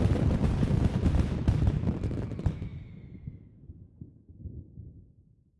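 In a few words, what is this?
fireworks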